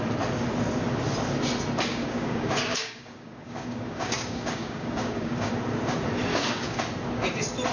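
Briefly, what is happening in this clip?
Irregular clattering and scraping of a tool worked against the ash-covered floor of a brick wood-fired pizza oven, over a steady low hum.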